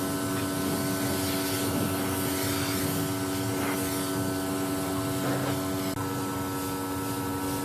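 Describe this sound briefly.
Air spray gun hissing steadily as it sprays finish.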